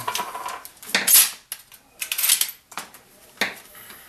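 Steel parts of an Ithaca Mag-10 10-gauge semi-automatic shotgun clanking and sliding against each other as the barrel is fitted to the receiver and the action is worked. A loud metallic clank comes a little over a second in, a scraping slide around two and a half seconds, and a sharp click shortly before the end.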